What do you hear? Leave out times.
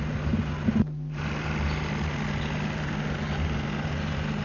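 Steady hiss and low hum of an old home-movie soundtrack with no clear sound of its own.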